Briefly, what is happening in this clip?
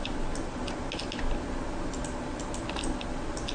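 Irregular, scattered clicks of a computer mouse and keyboard as edges are picked one by one, over a faint steady hum.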